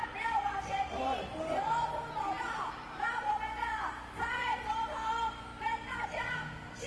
Ketagalan Boulevard, Occasions on Election-related Activities, Rode NT4+Zoom H4n
台北市 (Taipei City), 中華民國, 10 December 2011, 10:37